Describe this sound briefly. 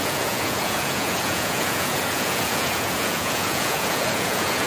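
Water pouring over a low weir and churning into the foaming pool below, a steady rush.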